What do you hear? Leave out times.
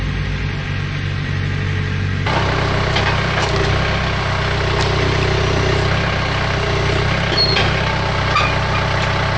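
John Deere 4044M compact tractor's diesel engine running steadily.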